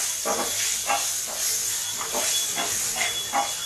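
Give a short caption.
Chopped onion and green capsicum sizzling in a non-stick pan as a spatula stirs them, clicking and scraping against the pan at irregular intervals.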